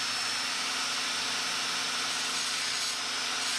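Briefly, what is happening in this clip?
Chicago Electric angle grinder with a cut-off disc cutting through the tractor's sheet-steel frame, its motor whine rising and falling in pitch as the load on the disc changes.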